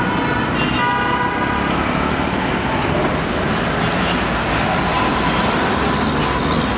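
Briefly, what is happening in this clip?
Busy road traffic: cars, buses, trucks and auto-rickshaws passing with engines running, and vehicle horns honking several times.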